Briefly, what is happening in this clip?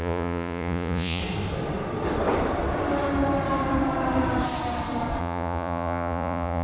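Paris Métro line 12 MF67 train running.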